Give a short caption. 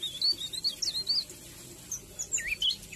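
Caged leafbird singing.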